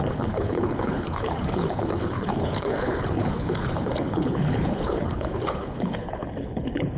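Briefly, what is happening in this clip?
Water lapping and sloshing around a kayak, with scattered small knocks and splashes.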